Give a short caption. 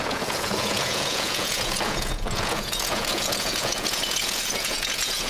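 Lump charcoal poured from a paper bag into a grill's metal firebox, the pieces clattering and clinking onto the coals below in one continuous rush.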